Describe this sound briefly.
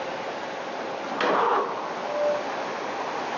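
Surf washing in steadily.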